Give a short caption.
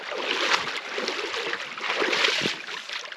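Shallow water sloshing and splashing around a wader's legs and boots, in an irregular run of small splashes that swells and eases.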